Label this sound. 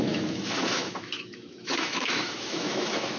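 plastic bag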